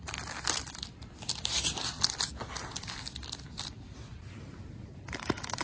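Clear plastic bag crinkling and crackling as hands handle it, in a run of short crackles that stops for about a second near the end and then starts again.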